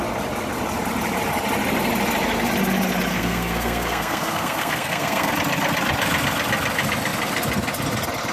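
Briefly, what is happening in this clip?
Leyland National single-deck bus driving slowly past at close range, its diesel engine running.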